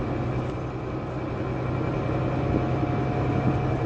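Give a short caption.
Mercedes-Benz Citaro single-deck bus under way, heard from inside the passenger saloon: the diesel engine's low drone rises and falls in pitch as the bus accelerates and eases off, over road noise, with a few brief knocks and rattles.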